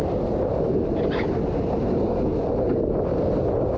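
Steady low rumble of wind buffeting the microphone over the wash of the sea, with a brief hiss about a second in.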